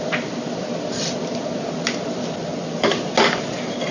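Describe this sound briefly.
Squeeze-handle metal ice cream scoop scooping thick muffin batter from a glass bowl and releasing it into paper liners: a few faint clicks and scrapes of the metal scoop and its release mechanism.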